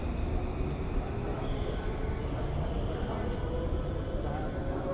Xinpu Station, New Taipei City - in the MRT station